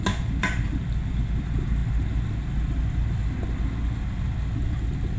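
A steady low rumble, with two sharp clicks about a third of a second apart shortly after the start.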